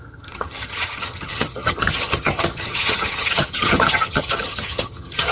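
Plastic trading-card pack wrapper crinkling and crackling as hands handle it and pull it open. The irregular crackles start about half a second in and get busier after that.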